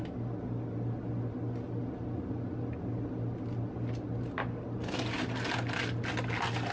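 A few light taps of a round metal cookie cutter pressing through dough, a sharper click about four and a half seconds in, then wax paper crinkling and rustling for about two seconds as it is lifted. A steady low hum lies underneath.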